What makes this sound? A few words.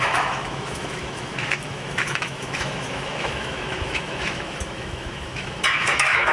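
metal hooks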